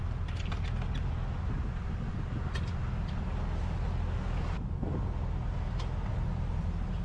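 Rushing bow wave and wind on the microphone over a steady low drone, with a few light metallic clicks from deck hardware being handled by hand.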